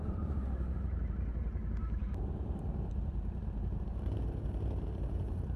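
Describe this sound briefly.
A Can-Am ATV's V-twin engine running steadily while being ridden.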